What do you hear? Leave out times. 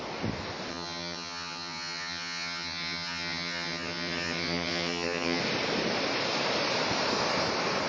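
Ocean surf breaking and washing up a black sand beach.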